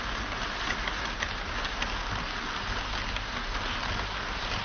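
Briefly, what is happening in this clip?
HO-scale model E5 series shinkansen running on the elevated track: a steady rushing clatter of small metal wheels on the rails, with the model's motor humming underneath.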